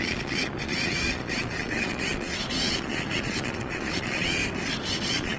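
Small geared motor in a motorized brass ball valve's actuator whirring in short, irregular spurts, starting, stopping and reversing as it is stepped to new positions up to ten times a second.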